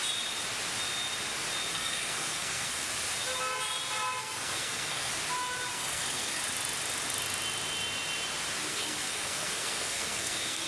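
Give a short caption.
Steady hiss of rain on a wet road with cars, motorbikes and auto-rickshaws swishing past through the water.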